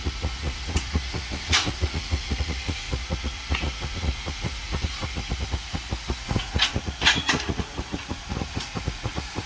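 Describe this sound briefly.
Caterpillar E120B excavator's diesel engine running with a fast low throb while the arm and bucket dig, with a faint whine that rises and falls as it works.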